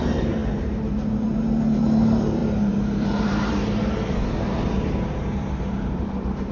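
Quad bike (ATV) engine running under way, a steady drone that swells briefly about one and a half seconds in.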